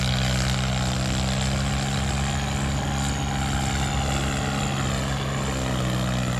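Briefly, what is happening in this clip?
Swaraj 855 tractor's three-cylinder diesel engine running under load as it hauls a heavily loaded trolley, its engine speed rising and falling a few times.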